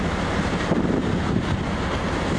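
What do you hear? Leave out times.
Wind buffeting the microphone over the rush of churned seawater along a moving ship's hull, with a steady low engine drone underneath.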